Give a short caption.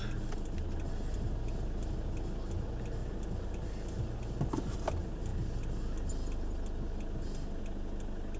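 Inside a stopped car, the engine idles with a low hum while the turn-signal indicator ticks steadily.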